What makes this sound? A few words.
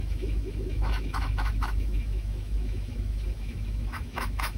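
paintbrush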